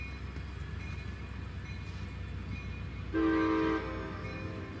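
EMD SD40-2 diesel locomotive's two-stroke engine rumbling as the train approaches, with one short horn blast a little over three seconds in.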